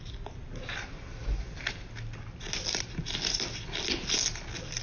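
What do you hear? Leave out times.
Sulphur-crested cockatoo biting and crunching popcorn with its beak: irregular clusters of small crackling crunches, with the paper coffee filter holding the popcorn crinkling.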